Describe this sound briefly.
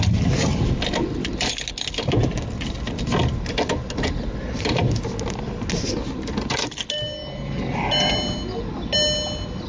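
Car keys jangling on their ring as the ignition key of a VW Golf Mk5 is put in and turned.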